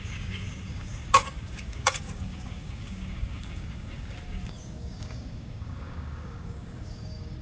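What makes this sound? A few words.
birds and utensil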